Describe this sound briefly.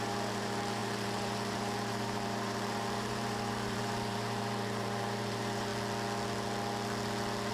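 Powered parachute's engine and propeller running at a steady throttle in flight, an unchanging drone heard from a camera mounted on the cart, with rushing air noise over it.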